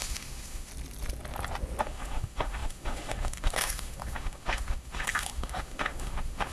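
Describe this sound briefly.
Biting and chewing of crunchy Cheetos-crusted rice paper rolls dipped in cheese sauce, a string of sharp irregular crunches.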